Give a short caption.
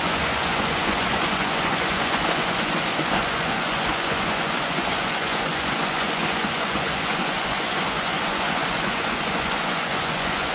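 Steady rain falling: an even hiss with the patter of drops.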